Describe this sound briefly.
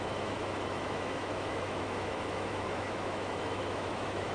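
Steady flight-deck noise of a Boeing 747-400 freighter in descent: an even rush of air with a steady low hum underneath and faint thin whines above, unchanging throughout.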